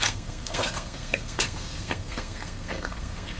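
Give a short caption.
A person biting and chewing a crunchy, well-done slice of baked frozen pizza: faint, irregular crunches and mouth clicks.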